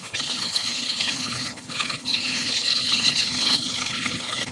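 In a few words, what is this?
marker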